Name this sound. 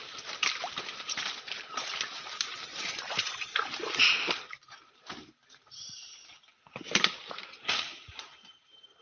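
rustling vegetation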